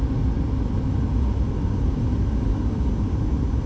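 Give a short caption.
Steady cabin noise inside a Boeing 737 MAX 8 in flight, heard from a window seat beside the wing: the CFM LEAP-1B engine and rushing air make an even, low rumble.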